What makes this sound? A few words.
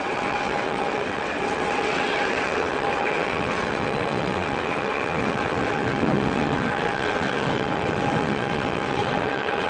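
machinery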